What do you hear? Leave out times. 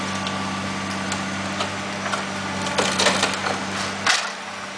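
The diesel engine of a CAT long-reach demolition excavator running steadily, with cracking and splintering crashes of roof timbers and brickwork as its grapple tears into the building.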